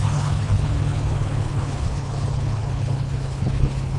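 Wind rushing on the microphone over a low, steady drone from approaching diesel locomotives.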